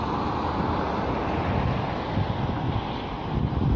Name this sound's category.
Soundscapes > Urban